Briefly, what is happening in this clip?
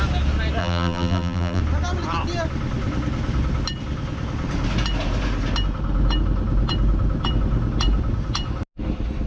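A diesel engine running steadily at idle with a low rumble, under background voices.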